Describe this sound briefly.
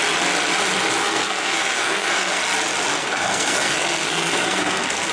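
Several demolition derby car engines revving hard together, a loud, dense, continuous racket.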